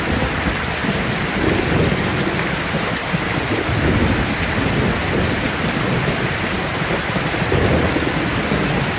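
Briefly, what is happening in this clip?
Steady rain.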